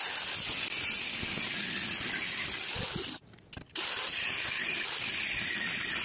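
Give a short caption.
Angle grinder with a thin cut-off disc cutting through flat steel plate.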